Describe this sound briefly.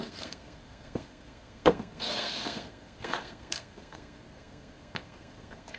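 Unboxing by hand: cardboard box and plastic packaging rustling, with scattered clicks and knocks as the charger, its cables and small parts are handled and set down on the desk.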